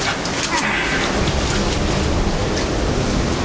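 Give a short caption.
Ocean surf breaking and washing into a sea cave: a steady, loud rush of water with a deep rumble.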